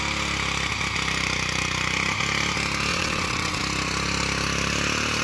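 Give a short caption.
Mitsubishi-engined walk-behind rotary tiller running steadily while it churns the garden soil.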